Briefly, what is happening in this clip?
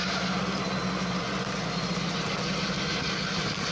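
A steady engine hum.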